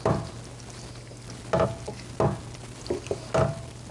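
A cooking utensil clinking against cookware, about seven sharp, irregularly spaced knocks, each with a brief ring, as the stew is stirred or dished up.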